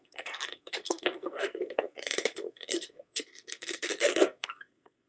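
Thin plastic lid of a round takeout food container being pried and worked off by hand, crackling and scraping irregularly before stopping near the end.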